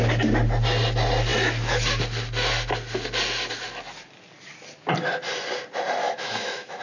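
A man panting hard to catch his breath after running, the breaths slowing and growing quieter. A low steady hum underneath fades out about halfway, and a few softer breaths follow.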